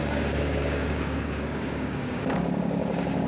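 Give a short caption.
International 9900i truck's diesel engine heard from inside the cab while driving: a steady drone.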